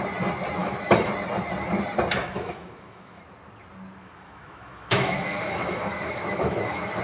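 Miele Professional 14 kg commercial washing machine in the wash phase, its drum turning and tumbling wet laundry with a churning rumble and a few knocks. The drum stops about two and a half seconds in, then starts turning again about two seconds later.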